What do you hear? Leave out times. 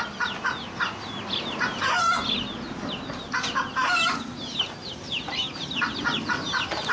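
A flock of chickens.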